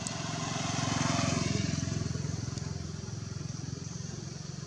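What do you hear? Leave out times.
A motor vehicle's engine.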